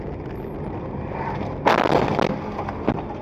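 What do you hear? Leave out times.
Steady vehicle road noise.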